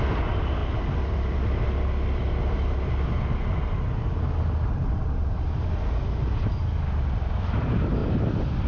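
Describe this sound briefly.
Moped engine running steadily under way, with wind rushing over the helmet-mounted action camera's microphone.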